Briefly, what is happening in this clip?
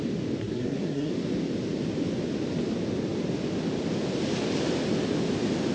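Steady rush of ocean surf mixed with wind on the microphone, swelling brighter a few times as waves break.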